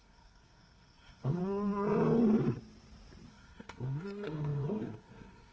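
A lion calling twice: a loud call that rises and falls in pitch about one and a half seconds in, then a shorter, weaker one about four seconds in.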